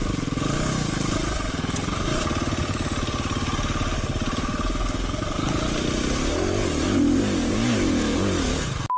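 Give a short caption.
KTM EXC-F 350 single-cylinder four-stroke enduro engine revving up and down as the bike rides a dirt trail, its pitch rising and falling with the throttle.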